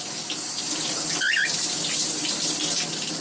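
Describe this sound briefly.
Water from a shower running steadily.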